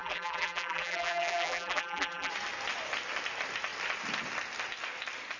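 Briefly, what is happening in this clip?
Audience applauding steadily.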